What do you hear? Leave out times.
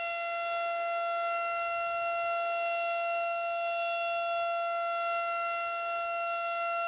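Federal Signal STH-10 electromechanical tornado siren sounding loud and clear, holding one steady pitch with no rise or fall.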